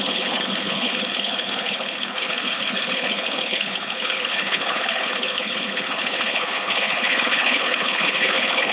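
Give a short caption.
A wood lathe running with a large wooden blank spinning.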